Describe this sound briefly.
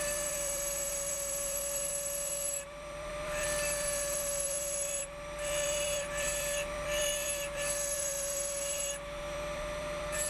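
Rotary engraving drill with a ball-shaped diamond burr grinding into a water-lubricated crystal glass vase.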